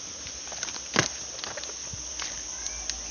Nuestra Señora de la Asunción, Valencia, España - Pantano
Pájaros, naturaleza y gente pasando por un pantano.